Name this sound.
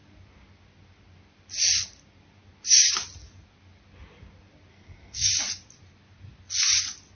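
servo motor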